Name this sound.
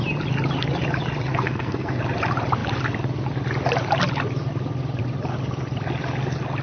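water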